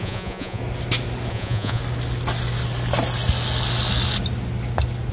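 Aerosol cleaner sprayed from a can through a straw nozzle in one hissing burst of nearly two seconds, cleaning a pump's mechanical seal face. A steady low hum runs underneath, with a few faint clicks.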